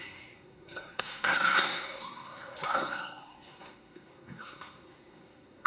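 A quarter bounced off a tabletop into a drinking glass. It hits with a sharp click about a second in and rings briefly on the glass. A second clink with a short ring follows about a second and a half later.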